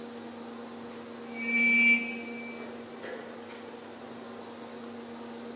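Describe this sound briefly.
CNC wood lathe with a GMN high-speed milling spindle running, with a steady hum and a thin high whine.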